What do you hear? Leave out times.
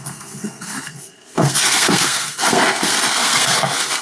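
A cardboard shoebox being opened and a sneaker lifted out: rustling and scraping of the box and its contents with light knocks.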